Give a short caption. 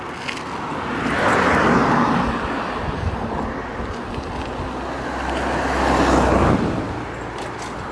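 Cars passing one after another on an asphalt road, three passes that each swell and fade.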